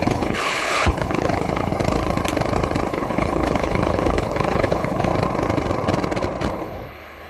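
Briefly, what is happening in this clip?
Propane chip forge burning with its blower on, a steady loud rush of gas and air through a bed of broken firebrick.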